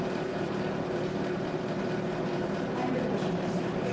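Steady room tone: a low, even hum with a faint, indistinct murmur of voices in the background.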